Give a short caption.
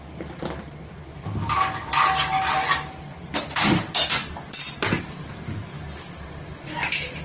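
Metal clinks and clanks from an aluminium pressure cooker being loaded and closed.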